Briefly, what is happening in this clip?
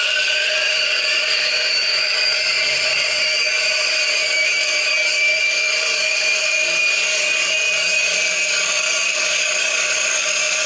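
A train of 3D-printed plastic gears spinning at tens of thousands of rpm in a water-filled sealed housing: a loud, steady, high-pitched whine made of several tones at once, mixed with water churning. The pitch creeps slowly upward as the drive is turned up.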